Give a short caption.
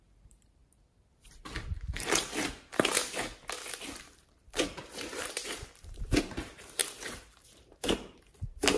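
Hands squeezing, stretching and poking pink glitter slime mixed with small beads: slime squishing in quick, irregular bursts of short crackles.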